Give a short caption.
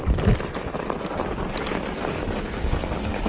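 Mountain bike being ridden on a snowy, muddy singletrack trail: continuous tyre and trail noise with scattered clicks and knocks from the bike over rough ground.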